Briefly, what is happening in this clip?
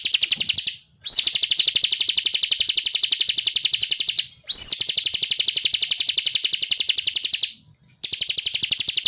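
Ciblek kristal (a prinia) singing.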